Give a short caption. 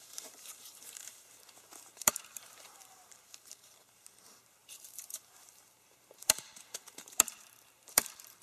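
Terava Skrama heavy Finnish knife chopping into a dry standing spruce trunk about 3.5 to 4 inches thick: a string of sharp woody chops at uneven intervals, with pauses between. The blade is biting deep into the wood.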